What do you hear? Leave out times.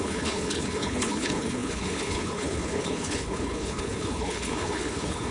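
Cooking oil poured in a steady stream from plastic pouches into a large iron kadhai, over a constant low rumble.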